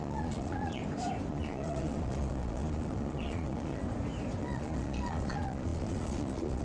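Four-week-old Belgian Malinois puppies making many short, high squeaks and whimpers scattered throughout, with light clicks and taps of small paws and toys on a tile floor.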